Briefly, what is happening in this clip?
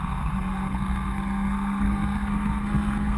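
Comer cadet kart's single-cylinder two-stroke engine, heard from on board at racing speed. It runs continuously.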